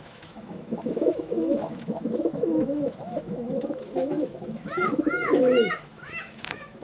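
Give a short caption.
Domestic pigeons cooing, several birds overlapping in low, rolling calls.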